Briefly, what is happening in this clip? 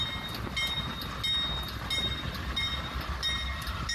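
Diesel freight locomotives rumbling past.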